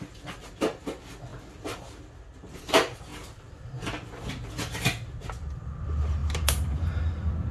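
Small hard-plastic toy pieces clicking and tapping as they are handled and pressed together: scattered sharp clicks, the loudest about three seconds in. A low rumble comes in under them over the last two seconds.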